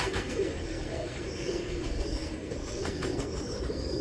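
Domestic pigeons cooing steadily in a loft, with a few sharp clicks just after the start and again about three seconds in. Faint high chirps come from about one and a half seconds in.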